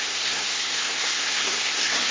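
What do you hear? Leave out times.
Ham, onion and potato stir-frying in a frying pan: a steady sizzle that slowly grows louder.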